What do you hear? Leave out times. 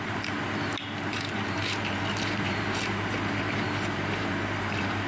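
A person chewing raw beef with the mouth open, giving scattered wet clicks and lip smacks over a steady background hum.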